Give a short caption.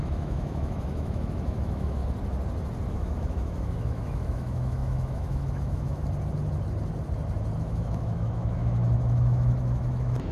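Steady outdoor city background with a low rumble typical of distant urban traffic, shifting abruptly a few times.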